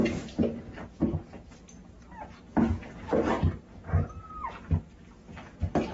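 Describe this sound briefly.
German shorthaired pointer tending a newborn puppy in a whelping box: irregular soft rustling of blankets and short licking sounds.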